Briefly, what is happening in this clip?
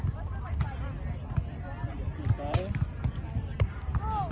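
A few sharp smacks of a volleyball being hit during a rally.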